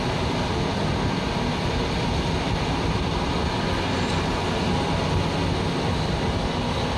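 Diesel engines of heavy excavators running: a steady low rumble with no distinct clanks or impacts.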